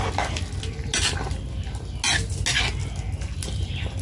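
Long metal spoon stirring a simmering gourd-and-fish curry in a metal karahi. The spoon scrapes and clatters against the pan a few times over a steady low sizzle.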